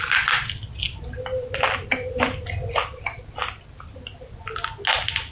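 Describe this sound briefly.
Biting into corn on the cob and chewing the kernels.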